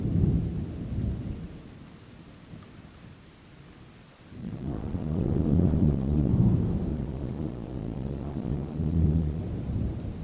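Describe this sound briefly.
Distant thunder, a run of long, low rolling rumbles.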